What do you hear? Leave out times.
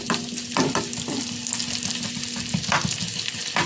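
Sliced onions sizzling in hot cooking oil in a wok while a spatula stirs them, with clicks and scrapes against the pan and three louder sharp knocks.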